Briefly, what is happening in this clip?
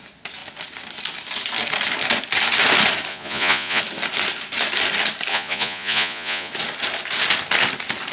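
Newspaper crinkling and rustling as a two-month-old chihuahua puppy burrows and scrambles in it, in two long spells with a pause between.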